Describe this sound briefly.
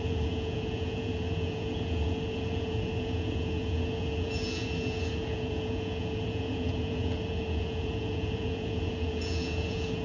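Table saw running steadily with a constant hum, broken by four short hissing cuts through thin hardwood strips.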